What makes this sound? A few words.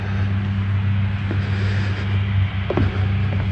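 footsteps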